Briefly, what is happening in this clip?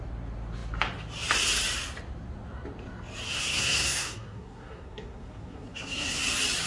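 A wetted diamond file in an edge-guide tool drawn along a ski's steel edge.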